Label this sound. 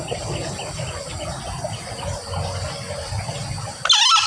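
junglefowl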